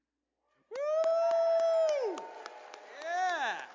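People whooping and clapping. A long held "woo" starts suddenly about a second in, followed near the end by a shorter whoop that rises and falls, over steady hand claps.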